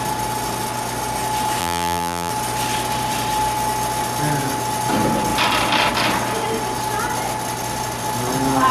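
Automatic sliding door running, its drive giving a steady whine with mechanical clicking, and a short burst of rattling about five and a half seconds in as the door panel slides across a person standing in the doorway.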